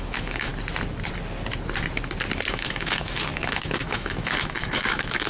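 Crinkling and tearing of a small blind-bag packet as it is handled and opened by hand, a dense run of irregular crackles that thickens about two and a half seconds in and again near the end.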